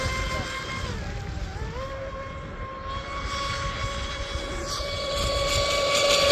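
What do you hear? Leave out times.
Electric RC mono-hull speedboat's brushless motor whining steadily at speed.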